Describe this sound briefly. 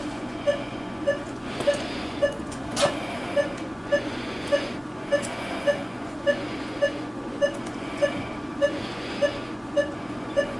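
Veterinary anaesthesia monitor beeping in time with the anaesthetised dog's heartbeat.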